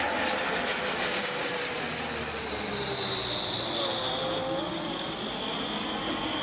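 Military transport aircraft flying past, its loud, high engine whine sliding steadily down in pitch as it passes.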